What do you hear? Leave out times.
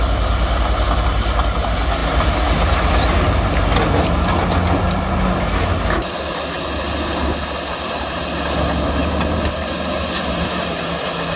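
Heavy diesel earthmoving machinery, bulldozers and dump trucks, running steadily with a deep engine note and a few sharp clanks.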